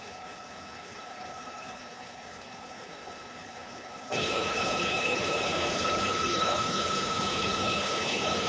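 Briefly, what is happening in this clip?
Steady whirring hum of a small electric blower with a thin, even whine.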